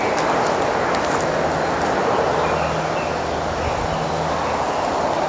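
Outdoor ambience on a wooded path: a steady, even hiss. A faint low hum comes in about one and a half seconds in and fades near the end, and there are a few faint ticks in the first second or so.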